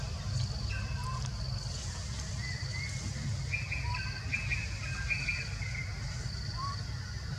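Forest birds calling: one short high note repeated about once a second, with scattered chirps that bunch together in the middle, over a steady low rumble.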